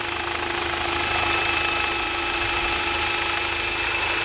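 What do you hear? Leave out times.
Large electric RC scale model helicopter, a Bell 206 JetRanger with a 3.37 m main rotor, flying.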